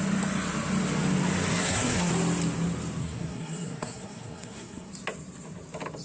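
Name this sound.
vehicle; scooter wheel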